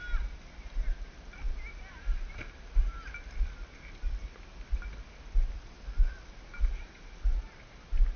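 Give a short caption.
Footsteps jolting a body-worn action camera while walking.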